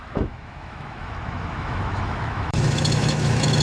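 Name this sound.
air pump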